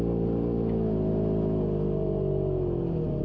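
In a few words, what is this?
UTV engine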